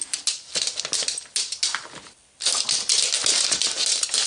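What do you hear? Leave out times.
Rapid clicking and scrabbling of animal paws and claws on hard flooring, as a small dog and a rabbit dash about.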